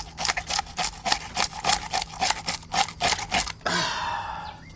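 A plastic fish scaler with a scale-collecting cup, scraped in quick repeated strokes against a fish's scales, about five strokes a second. The strokes stop a little before four seconds in and give way to a softer rustle.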